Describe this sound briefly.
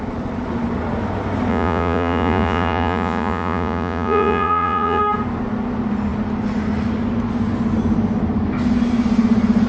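Busy city road traffic.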